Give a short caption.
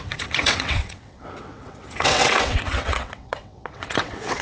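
Small metal assembly screws and washers clinking and rattling as they are picked through by hand, in irregular clusters of short clatters.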